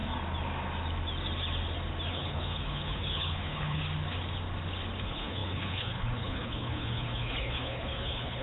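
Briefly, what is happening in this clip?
Birds chirping over a steady low hum.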